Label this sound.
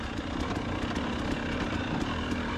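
dirt bike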